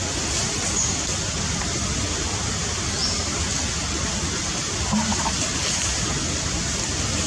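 Outdoor ambience with a steady high hiss and a few short, high-pitched chirps, and a brief low animal call about five seconds in.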